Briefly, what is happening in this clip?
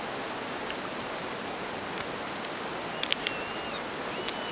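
Steady rush of a shallow river.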